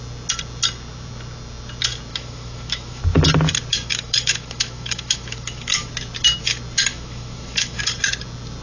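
Small metallic clicks and taps of a hand tool working the adjustment screws of a Sugatsune HES3D-E190DC concealed hinge as they are loosened. The clicks are scattered and come thicker in the second half, with a dull handling knock about three seconds in.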